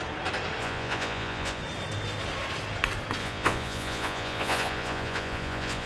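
Steady rumbling, noisy ambience with a faint thin high tone and scattered light clicks and ticks, the sharpest about three and a half seconds in; it sounds like a train passing.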